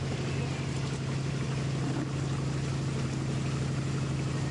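A motor running with a steady low hum that does not change.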